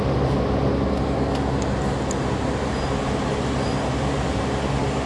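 A steady low machine hum runs throughout, with a few faint light ticks from small metal tools.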